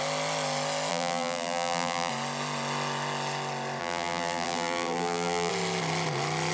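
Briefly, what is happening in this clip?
Lifted mud bog truck's engine held at high revs, wide open, as the truck plows through a deep mud pit.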